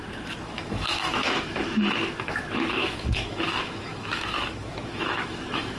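Close-up mouth sounds of someone chewing a mouthful of salad: a scattered string of crisp crunches and wet clicks. A single low bump comes about three seconds in.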